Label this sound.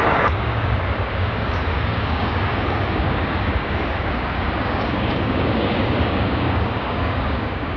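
jet airliner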